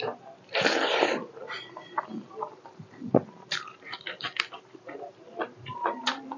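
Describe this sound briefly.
Close-up mouth sounds of a man eating rice and meat with his hands: wet chewing and lip smacks in a run of short clicks.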